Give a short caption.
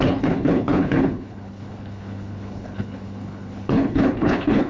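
Loud knocking on a door: two bouts of about six quick knocks.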